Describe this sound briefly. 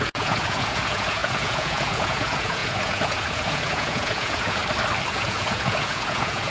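Garden fountains running with a steady splashing of water. First a single arcing jet from a stone pillar splashes down.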